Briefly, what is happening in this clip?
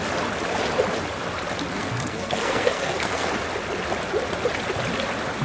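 Small ocean waves washing and lapping at the shoreline: a steady wash of water broken by many small, irregular splashes.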